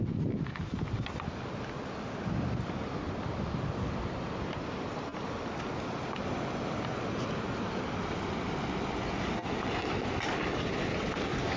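Wind buffeting the camera microphone, a steady rushing noise with a few faint sharp clicks scattered through it, growing louder over the last couple of seconds.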